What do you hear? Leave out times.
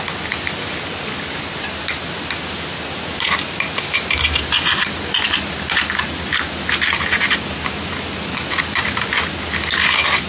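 Pointed tip of small metal scissors scraping and crumbling pressed pink powder in a makeup compact.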